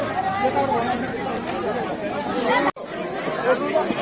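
Crowd chatter: many people talking at once in an overlapping babble, no single voice standing out. The sound cuts out briefly about three seconds in.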